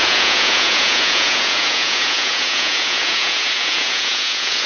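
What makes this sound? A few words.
hiss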